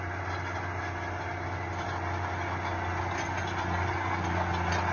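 Case IH MX120 tractor's six-cylinder diesel engine running steadily as it pulls a harrow across the field, growing a little louder as it comes closer.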